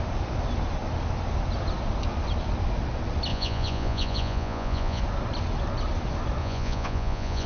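Outdoor ambience: a steady low rumble with scattered short, high bird chirps, a small cluster of them about halfway through.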